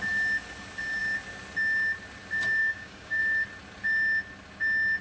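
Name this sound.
reversing alarm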